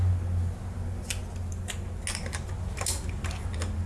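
Light metal clicks and taps as the swing bearing and gearbox of a metal RC excavator are handled and seated on its chassis: a quick run of them through the second half, the loudest about three seconds in. A low steady hum runs underneath.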